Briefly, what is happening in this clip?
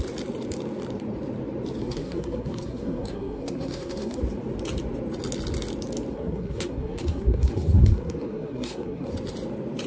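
Small plastic bags of jewelry findings crinkling and rustling as they are handled and sorted, with a handful of dull thumps as bags and containers are set down, over a steady low hum.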